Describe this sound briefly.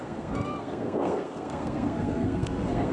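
Steady rumbling roar of the BAC Jet Provost T.3A's Rolls-Royce Viper turbojet as it flies its display, mixed with wind on the microphone.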